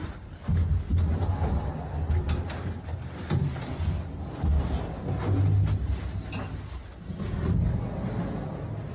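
Plywood stall doors and walls bumped and pushed by hand, giving a few dull wooden knocks over low rumbling footsteps on wood-shaving bedding.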